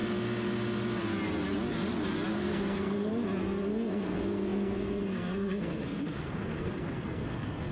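125cc two-stroke motocross bike engines held at steady high revs on the start gate, then accelerating hard off the line about a second in, the engine note climbing and dropping with each gear change.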